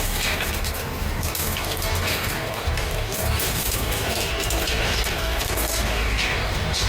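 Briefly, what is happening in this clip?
Water falling onto a potted orange seedling as it is watered from above, pattering and dripping onto its leaves and the soil in the pot as many small splashes.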